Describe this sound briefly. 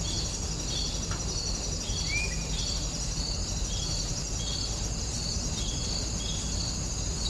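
Insects chirping in a steady chorus.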